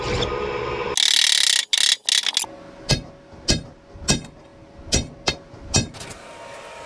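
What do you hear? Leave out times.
A drill press running as it drills out a steel steering shaft's spline.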